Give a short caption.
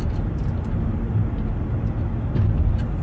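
Low, steady rumble of a Boeing 777 jet airliner flying overhead at a distance, one of its engines failing and trailing smoke and flames.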